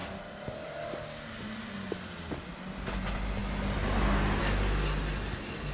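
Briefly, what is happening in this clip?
A car driving past close by.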